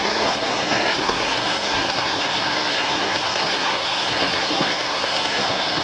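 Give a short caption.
Passenger train hauled by an EP20 electric locomotive passing close by at speed: a loud steady rush of wheels on rail.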